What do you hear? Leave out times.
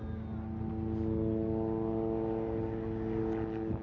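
Small light helicopter flying past.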